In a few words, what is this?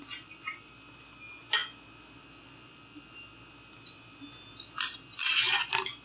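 chopsticks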